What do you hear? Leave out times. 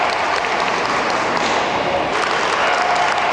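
Spectators applauding a scoring strike in a kendo bout, steady.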